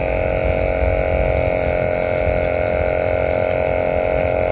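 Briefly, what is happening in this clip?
Steady droning hum made of several held tones, over a low rumble.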